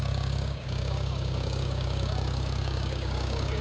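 John Deere 5050 D tractor's three-cylinder diesel engine running steadily as the tractor drives onto sandy ground, with a brief dip about a second in.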